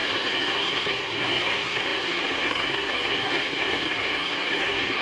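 NutriBullet 1200 Series blender motor running steadily and loudly, its blade puréeing a full jar of garden vegetables and vegetable stock into soup.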